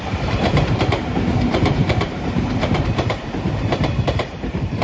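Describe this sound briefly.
Five-car Anpanman-wrapped Shiokaze limited express train passing close by at speed.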